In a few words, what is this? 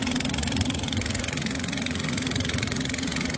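boat engine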